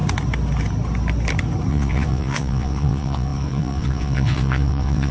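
Steady low outdoor rumble, like distant traffic, with scattered faint clicks and taps over it.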